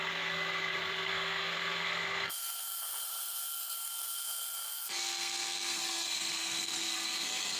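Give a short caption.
Electric belt sander running with a steady motor whine while a wooden coat-hanger piece is pressed against the belt, the pitch wavering slightly as it takes the load. The sound changes abruptly several times.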